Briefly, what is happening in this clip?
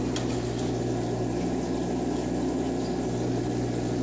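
Aquarium sponge filter bubbling steadily, water trickling and splashing, with a steady low hum underneath.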